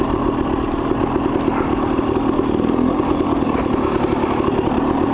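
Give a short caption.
KTM 300 XC-W TPI single-cylinder two-stroke dirt bike engine running under way.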